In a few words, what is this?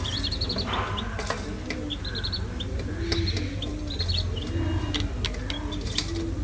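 chick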